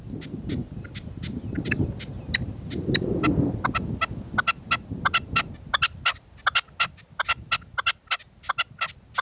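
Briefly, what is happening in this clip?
Red-legged partridge calling.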